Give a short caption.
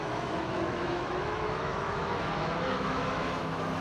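A pack of stock cars racing on a paved oval, several engines running hard at once, their pitches rising and falling against one another in a steady, loud roar of engine and tyre noise.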